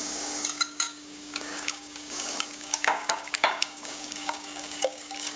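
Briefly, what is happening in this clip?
Wire whisk beating eggs and milk in a ceramic mixing bowl, the wires clicking rapidly and irregularly against the bowl, under a steady low hum.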